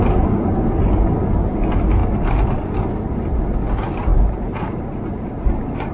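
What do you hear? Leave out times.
Airbus A321 cabin noise on landing: steady engine and airflow noise.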